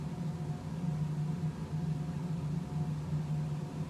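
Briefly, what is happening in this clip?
Glass laboratory glassware clinking as a glass acid bottle and beakers are handled.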